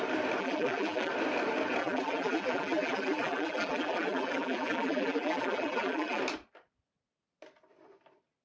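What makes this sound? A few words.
sewing machine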